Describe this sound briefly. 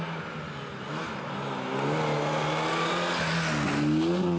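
Peugeot 106 hatchback race car's four-cylinder engine revving hard through a cone slalom, its pitch climbing and dropping again and again as it accelerates and lifts.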